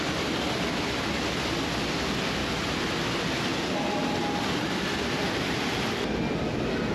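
Steady rushing of water from an indoor artificial waterfall pouring down a rock display; the hiss thins a little near the end.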